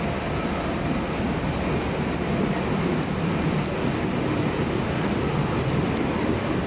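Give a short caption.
Steady low rumble of a large railway station's ambience, an even noise with no single event standing out.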